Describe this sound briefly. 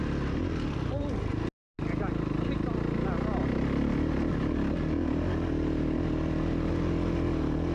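Kawasaki KX450F dirt bike's single-cylinder four-stroke engine running under way on a dirt trail. Its pitch rises and falls with the throttle and gear changes.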